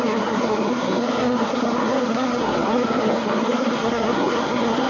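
Wire-feed welding arc running a bead around a steel pipe joint: a steady sizzling hiss with a low hum underneath, unbroken throughout.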